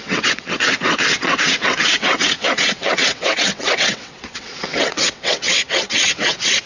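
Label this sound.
hoof rasp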